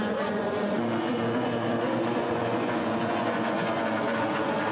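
Racing hydroplane outboard engines running flat out as the boats pass, a steady high engine note. About a second and a half in the note shifts to a lower, steady pitch.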